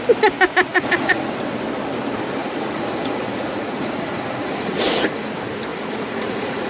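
Creek water running steadily, with a quick run of laughter in the first second and a short slurp about five seconds in as water is sipped from a cupped hand.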